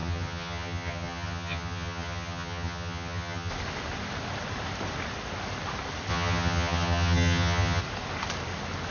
Soundscapes > Urban
Sounds from outside and inside my room (recorded on an iphone 11)
Sounds from my room. The window was open and I Was watching a video on my pc. After a while I close the window and the soundscape changes